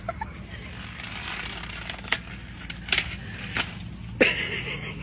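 Cornstalk leaves rustling as stalks are grabbed and pushed aside, with a few sharp cracks, the loudest near the end, over a steady low rumble.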